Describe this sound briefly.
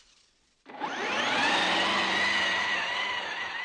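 Arrma Kraton EXB RC truck running on 6S.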